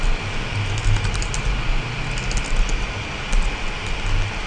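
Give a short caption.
Computer keyboard typing: scattered, irregular keystrokes over a steady low hum.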